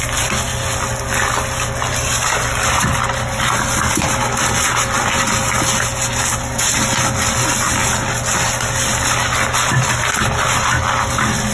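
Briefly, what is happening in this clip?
A sponge scrubbing a bathroom sink basin with Ajax scouring powder.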